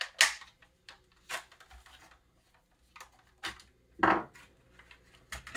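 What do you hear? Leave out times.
Plastic clicks, snaps and knocks as a Chevy Express instrument cluster's housing is pried apart by hand and the circuit board comes free. The clicks come irregularly.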